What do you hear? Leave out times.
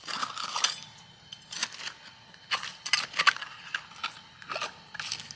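Metal garden trowel digging into gravel and soil, with irregular scrapes, crunches and clicks of stones against the blade.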